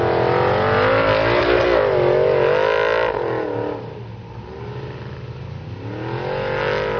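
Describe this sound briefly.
Formula Offroad buggy's engine revving hard under load as it claws up a steep sand hill, its pitch rising and falling with the throttle.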